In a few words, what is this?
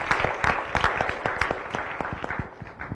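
audience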